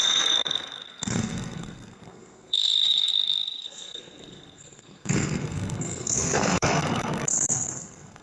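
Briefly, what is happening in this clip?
Indoor futsal game.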